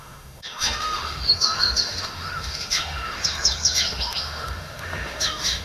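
Several birds chirping and calling at once, starting suddenly about half a second in: runs of quick, high, downward-sweeping chirps over lower warbling calls.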